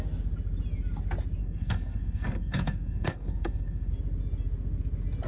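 Proctor Silex microwave being loaded and started: a plastic container set down inside with a few clacks, the door shut with a loud clunk about two and a half seconds in, keypad beeps, then the microwave humming as it starts near the end. A steady low rumble runs underneath.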